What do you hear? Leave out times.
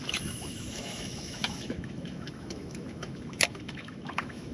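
Wind buffeting the microphone over water lapping against a small boat's hull.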